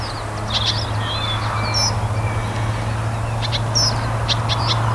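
Small birds chirping and calling in short, scattered notes that come more often near the end, over a steady low hum.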